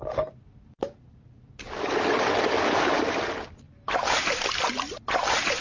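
A few light taps and a sharp click on the face-mask jar, then wet, sticky smearing sounds as a thick glittery gel face mask is spread over skin with a silicone brush, in three long strokes.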